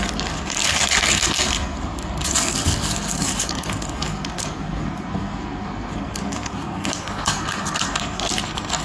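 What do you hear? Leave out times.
Thin clear plastic zip bags crinkling in bursts as they are opened and unwrapped by hand, with a couple of sharp clicks of small parts being handled.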